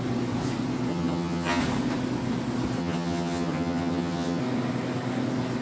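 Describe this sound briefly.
Steady low machine hum, like a running appliance or air-conditioning unit.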